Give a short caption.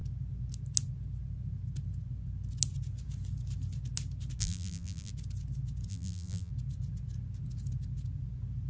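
Long acrylic nails clicking and tapping together, with soft swishes of hands moving close to the microphone, over a steady low hum.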